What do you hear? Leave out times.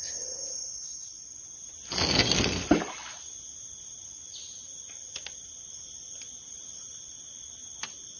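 Steady, high-pitched chorus of forest insects, several pitches at once.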